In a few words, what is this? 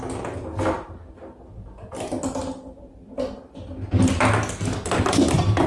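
pine cone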